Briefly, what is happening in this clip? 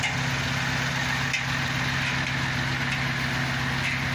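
The diesel engine of a Liebherr 90-ton mobile crane runs at a steady hum while the telescopic boom is worked in a retract test.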